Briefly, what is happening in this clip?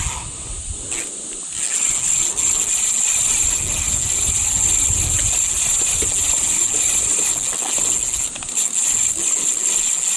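Ultralight spinning reel's drag giving a steady high buzz as a hooked milkfish runs and pulls line off against the bent rod.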